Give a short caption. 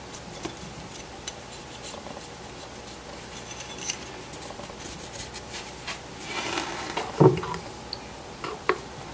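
Cotton swab scrubbing the chassis of a Hornby APT model train bogie: faint scratching and rubbing, with small clicks as the part is handled and one sharper click late on.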